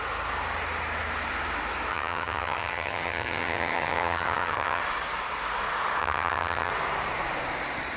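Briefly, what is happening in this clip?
A line of cars passing one after another on a wet road.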